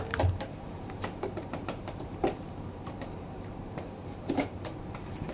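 Budgerigar's feet and beak tapping on a clear plastic drink bottle as it moves along inside it: light, irregular clicks, a few close together, with gaps between.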